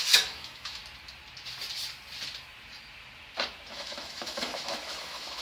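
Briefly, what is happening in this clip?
Monitor packaging being handled.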